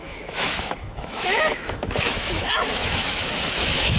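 Snowboard sliding over crusty snow, a steady scraping hiss, with short bits of voices about one and a half and two and a half seconds in.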